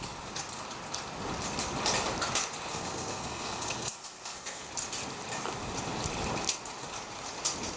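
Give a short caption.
Rain falling: a steady hiss with many irregular sharp taps of drops.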